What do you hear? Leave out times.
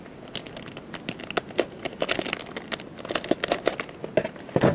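Thin plastic packaging bag crinkling and rustling as it is handled and pulled out of a small cardboard box, in two stretches. A few sharp clicks of packaging being handled.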